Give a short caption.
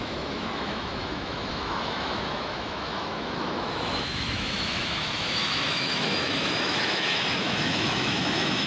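A Cessna Grand Caravan amphibian's single turboprop drones on the runway.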